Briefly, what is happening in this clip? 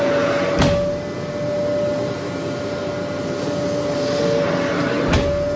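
Karaca Vantuz bagless vacuum cleaner running with a steady, even whine, relatively quiet for its power.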